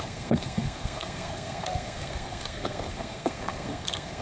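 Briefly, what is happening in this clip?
Close-up eating sounds: scattered wet mouth clicks and smacks of chewing fatty pork belly and rice.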